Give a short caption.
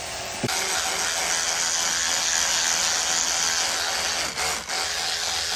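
Electric toothbrush buzzing steadily while brushing teeth.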